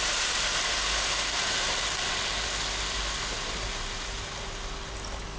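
Water pouring from a glass jug into a hot pan of frying vegetables, with a steady sizzling hiss that gradually dies down as the pan fills.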